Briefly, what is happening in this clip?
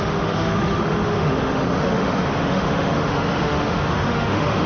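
Cars running flat out on a highway at well over 100 mph: a steady engine drone under heavy wind and road rush.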